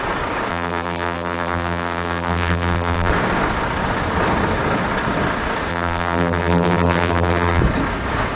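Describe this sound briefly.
Volvo FH truck's diesel engine idling steadily during coupling to a semi-trailer.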